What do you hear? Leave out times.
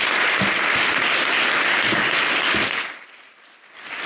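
Audience applauding steadily with dense clapping.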